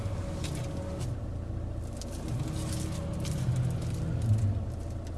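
Mercedes-Benz B-Class W246 engine idling with reverse gear engaged: a steady low hum, heard from inside the cabin.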